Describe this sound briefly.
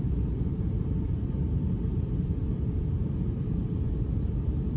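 Airbus A321 airliner cabin noise in flight: a steady low rumble of engines and airflow with a constant engine hum.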